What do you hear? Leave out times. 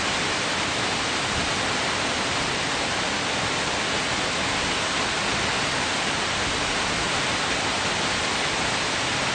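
Waterfall in full flow after heavy rain: a steady, loud rush of falling water.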